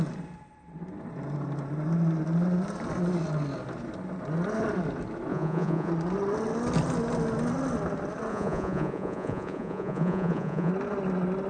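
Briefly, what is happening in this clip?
Electric motor and geartrain whine of RC rock crawlers, a Traxxas TRX-4 among them, rising and falling in pitch with the throttle as they crawl over rock.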